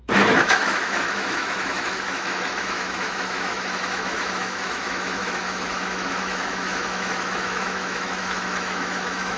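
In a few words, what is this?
blender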